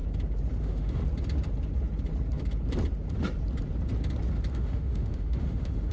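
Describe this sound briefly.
Car driving on a dirt road, heard from inside: a steady low rumble of engine and tyres on the unpaved surface, with a few short knocks.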